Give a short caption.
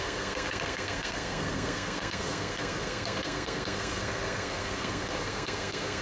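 Front-panel push buttons of a Nakamichi 1000ZXL cassette deck being pressed one after another to check that they work.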